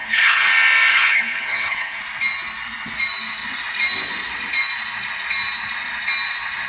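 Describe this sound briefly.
Sound decoder of an N-scale Atlas GP38-2 diesel locomotive playing its horn: two short blasts.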